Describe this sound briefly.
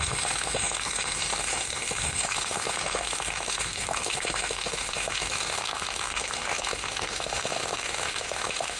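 Tabletop pot fountain: a thin stream of water pouring from a tilted jug into a small bowl and trickling over into the basin below, a steady, unbroken splashing trickle.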